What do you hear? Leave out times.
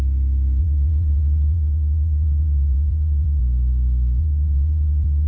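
BMW Z4 M Coupe's 3.2-litre straight-six cold-starting.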